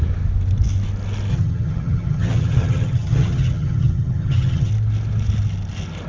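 A steady low hum that swells and then fades over about six seconds, with several bursts of rustling on top.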